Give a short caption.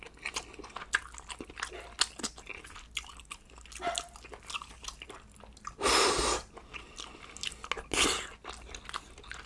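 Close-up eating sounds of a spicy sundae and gopchang hot pot with rice: wet chewing and smacking, with short sharp clicks throughout and a few longer slurps.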